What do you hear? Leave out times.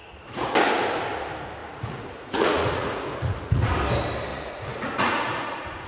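Squash rally.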